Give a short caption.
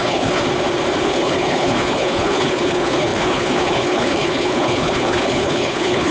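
Cremation furnace firing: a loud, steady mechanical rush from its burners and fans, with a few faint steady tones in it.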